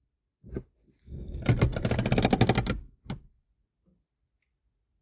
Sound effects > Vehicles
Car seat sliding along rail; Slow, dirty sliding of metal, repeated mechanical clicking. Recorded on the Samsung Galaxy Z Flip 3. Minor noise reduction has been applied in Audacity. The car used is a 2006 Mazda 6A.